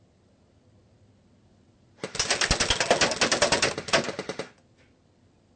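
Cybergun Thompson M1A1 airsoft electric gun firing one full-auto burst of about two and a half seconds: a fast, even stream of shots from the gearbox cycling, stopping abruptly.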